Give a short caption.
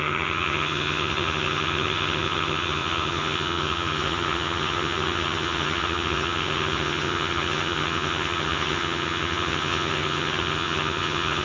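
Massey Ferguson 9500 and Swaraj 855 diesel tractor engines running hard under load in a tug of war, pulling against each other on a chain.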